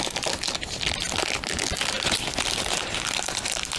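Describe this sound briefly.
Plastic-foil wrapper of a baseball card pack being torn open and crinkled by hand as the cards are pulled out.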